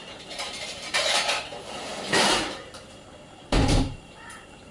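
Cooking pots and utensils being handled: a clatter about a second in, a louder one around two and a half seconds, and a sharp knock with a heavy thump near four seconds.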